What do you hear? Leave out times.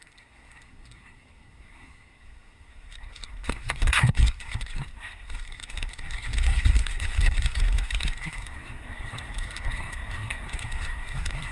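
Mountain bike riding over a rocky dirt trail: the tyres crunching over stones and the bike rattling, with wind buffeting the microphone as an uneven low rumble.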